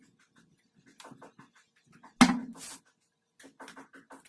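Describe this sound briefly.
A series of sharp knocks and clicks of plywood being handled.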